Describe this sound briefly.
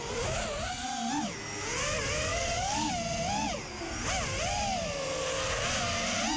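FPV racing miniquad's brushless motors and propellers whining, heard from the onboard GoPro, the pitch sweeping up and down with each throttle change. A steady rushing noise lies beneath it.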